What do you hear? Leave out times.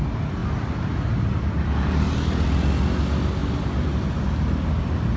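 City street traffic: a steady roar of road noise as several vehicles pass one after another, each swelling and fading.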